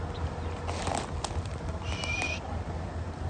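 A short, high, steady animal call lasting about half a second near the middle, with a brief rustle a moment before it, over a low steady background.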